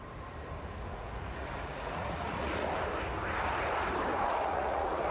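CFM56 jet engines of an Airbus A319 rolling along the runway, probably during landing rollout. The roar builds over the first few seconds as the aircraft draws level, then holds loud, with a whine that sinks slightly in pitch near the end.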